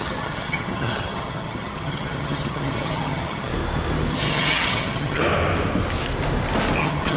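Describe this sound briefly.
Metal knocking as a drive shaft's splined end is worked through the steering knuckle into the front wheel hub bearing.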